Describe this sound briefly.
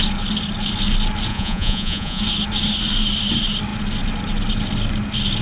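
Steady road and wind noise of vehicles driving at speed, with a low hum and a high hiss that fades and returns several times.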